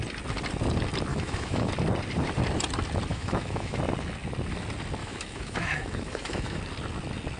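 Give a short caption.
Wind buffeting the camera microphone while an Orbea Rise electric mountain bike rolls down a loose, rocky trail, its tyres crunching over stones, with many small knocks and rattles from the bike.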